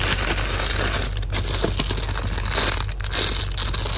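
Clear plastic bags crinkling and rustling as a bagged squishy toy is picked up and handled among other bagged toys in a cardboard box.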